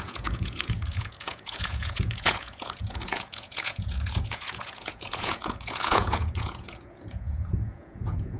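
Trading cards and their plastic packaging handled by hand: dense crinkling and clicking that thins out to a few scattered clicks about six and a half seconds in.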